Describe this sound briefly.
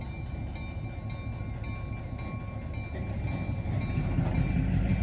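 Diesel switcher locomotive rumbling past at a crossing.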